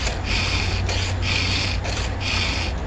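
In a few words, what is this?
file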